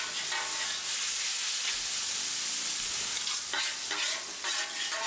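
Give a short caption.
Noodles sizzling on a hot Blackstone flat-top griddle as they are tossed and stirred, with the steady hiss of frying broken by repeated scrapes and clicks of the metal utensils against the griddle.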